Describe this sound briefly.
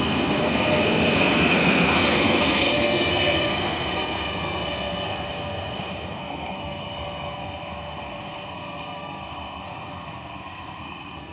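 Pair of coupled 3ES5K 'Ermak' electric locomotives running light past at close range. Wheels rumble on the rails under a steady whine.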